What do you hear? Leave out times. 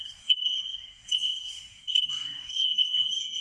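Reversing-radar (ultrasonic parking sensor) warning buzzer on a truck backup camera system, giving high-pitched beeps as an obstacle is sensed.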